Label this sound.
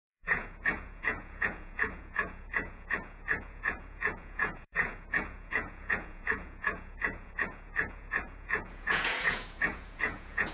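clock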